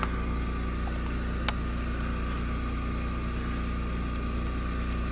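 Steady low mechanical hum of a running machine, with a thin steady whine above it. A faint click about one and a half seconds in and a single brief high chirp about three quarters of the way through.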